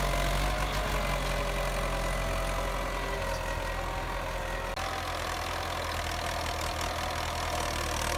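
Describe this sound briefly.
1994 Belarus MTZ-82 tractor's four-cylinder diesel engine running steadily under load, pulling a three-furrow plough through hard, dry soil.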